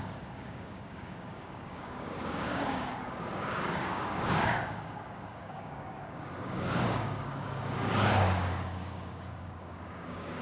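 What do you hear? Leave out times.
Highway traffic: a steady rush of tyre and engine noise.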